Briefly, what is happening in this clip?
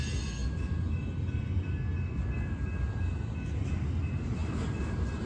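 BNSF freight train rolling past.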